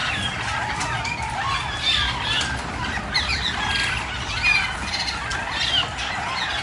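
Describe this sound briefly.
Several Harzer Roller (German Roller) canaries singing at once, a dense, overlapping chorus of rolling trills and short chirps that keeps on without a break.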